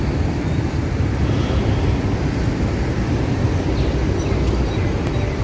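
Wind buffeting the phone's microphone: a steady, fluttering low rumble.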